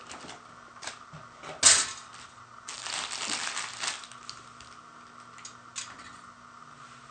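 Foil toaster-pastry pouch crinkling as it is handled: a sharp crackle about one and a half seconds in, then a longer rustle lasting about a second and a half, with a few light clicks and taps around it.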